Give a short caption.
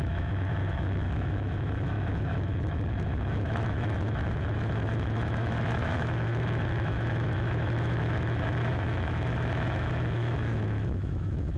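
5.0-litre inboard racing engine of a hydroplane running steadily under way, heard loud from the cockpit.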